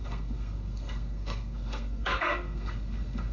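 Kitchen knife chopping fresh coriander on a wooden chopping board: a few scattered taps of the blade on the wood, with one louder knock about two seconds in.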